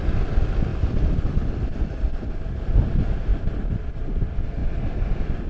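Wind buffeting the microphone of a moving rider, a loud, unsteady rumble, with road traffic noise underneath.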